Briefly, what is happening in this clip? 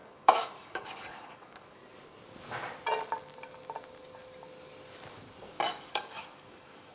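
A chef's knife chopping an onion finely on a wooden cutting board.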